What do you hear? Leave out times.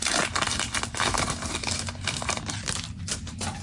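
A foil trading-card pack being torn open and crinkled by hand, with the cards handled as they come out.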